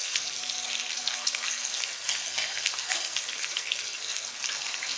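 Marinated fish pieces deep-frying in hot oil: a steady sizzle with many small pops and crackles.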